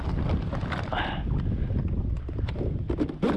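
Wind buffeting the microphone, over rustling and scattered clicks from an insulated fish bag as a halibut is pushed in among ice at its zippered opening, with a couple of sharper clicks near the end.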